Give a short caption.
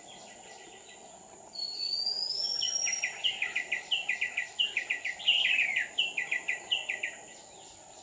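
Red-whiskered bulbul singing in several bouts with pauses between them: rising whistles and quick runs of short, repeated notes.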